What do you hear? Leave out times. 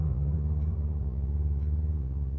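Steady, low-pitched rumbling hum with a fine, rapid pulse, like a motor running.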